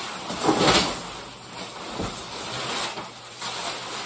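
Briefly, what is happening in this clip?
The insulated fabric of a hub-style ice shelter rustling and swishing as its walls are pulled out and set up.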